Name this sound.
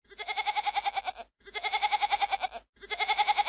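animal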